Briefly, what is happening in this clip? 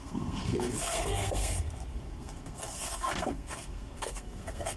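Thin laser-cut plywood panels being handled and fitted together by hand: scattered light wooden knocks and clicks with short scraping and rubbing of wood on wood and on the bench.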